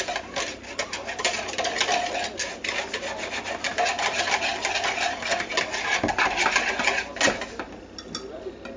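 A small wire whisk beating rapidly in a small bowl, its wires scraping and clicking against the sides as cornstarch is mixed into a little milk. The whisking stops about seven and a half seconds in, after one sharper click.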